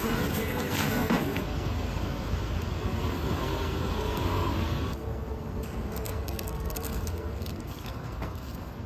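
Street ambience: a steady low rumble of traffic, with one sharp click a little over a second in and faint light ticks and rustles in the second half.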